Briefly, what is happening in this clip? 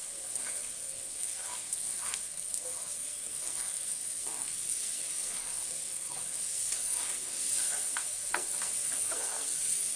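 Shredded Bombay duck (loitta) fish frying with a steady sizzle in a black kadai while a steel spatula stirs and scrapes against the pan in repeated strokes.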